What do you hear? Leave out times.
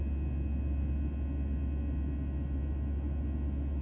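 Airbus A320 cabin noise in flight, heard at a window seat beside the engine: a loud, steady, deep rumble of the jet engines and airflow, with faint steady tones above it.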